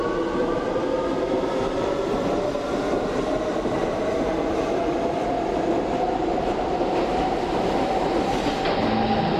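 Metro train carriage interior as the train runs: a steady rumble with a whine that slowly rises in pitch.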